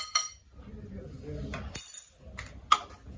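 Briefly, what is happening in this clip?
Metal spoon clinking against a glass mixing bowl.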